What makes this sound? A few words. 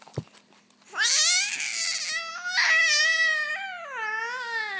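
baby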